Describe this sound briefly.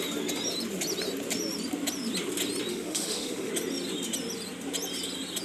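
Many domestic fancy pigeons cooing at once in a loft, a continuous overlapping chorus of low coos.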